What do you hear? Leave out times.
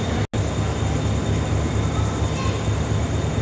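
Pakistan Railways GEU-20 (GE U20C) diesel-electric locomotive's twelve-cylinder diesel engine, a steady low rumble as it approaches slowly into the platform.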